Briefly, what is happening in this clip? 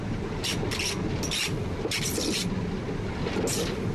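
1943 Davenport-built steam locomotive under way, heard from the cab: a steady rumble from the running gear and rails.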